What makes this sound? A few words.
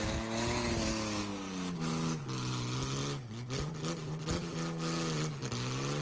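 truck engine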